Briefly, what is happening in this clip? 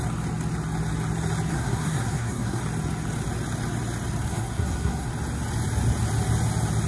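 Pressure washer's engine running steadily, with the hiss of water jets from a rotary flat surface cleaner on wet stone paving.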